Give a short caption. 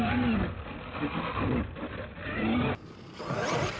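R/C monster truck motors whining, their pitch rising and falling with the throttle as the trucks drive and jump.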